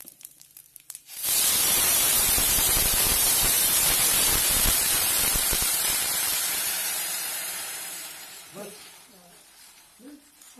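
Water poured into a hot steel kadhai of dry-roasted carom seeds (ajwain): a sudden loud sizzle of steam about one and a half seconds in, which slowly dies away over the next several seconds.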